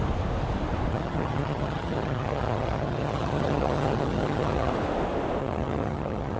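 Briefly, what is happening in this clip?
Sea waves washing and foaming against the concrete blocks of a breakwater, swelling and easing in surges, with wind buffeting the microphone as a low rumble.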